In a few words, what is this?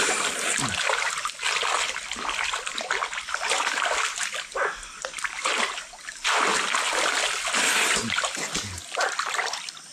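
dog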